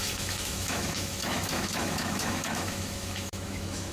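Corn poha deep-frying in hot oil in an iron kadhai while a wire-mesh skimmer lifts the flakes out: a steady hiss of sizzling oil with scattered short crackles and clicks. The oil is well heated, so the flakes fry crisp without soaking up oil.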